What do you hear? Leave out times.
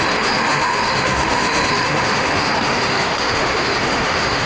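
Crickets chirping in a steady, regular rhythm over an even background hiss.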